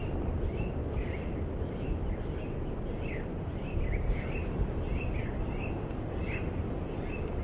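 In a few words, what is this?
starling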